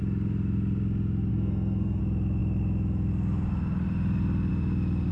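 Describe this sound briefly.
Harley-Davidson V-Rod Muscle's liquid-cooled Revolution V-twin running through Vance & Hines Competition Series slip-on mufflers with the catalytic converters removed, heard while riding.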